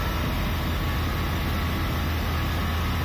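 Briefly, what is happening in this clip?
Container ship engine-room machinery making a loud, steady hum and rumble with a few thin high tones.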